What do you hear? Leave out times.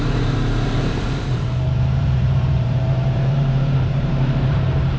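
Kawasaki Teryx KRX 1000 side-by-side's parallel-twin engine running as a steady low drone while driving along a dirt trail, with a steady rushing noise over it.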